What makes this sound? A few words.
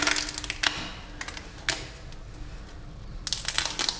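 paint flakes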